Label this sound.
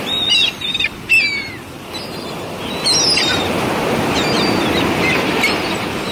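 sea waves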